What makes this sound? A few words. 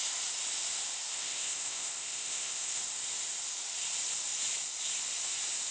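plasma cutter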